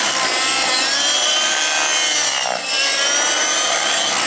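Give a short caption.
Radio-controlled model helicopters flying aerobatics: a high, buzzing whine from their engines and rotors that keeps rising and falling in pitch as they swoop and turn.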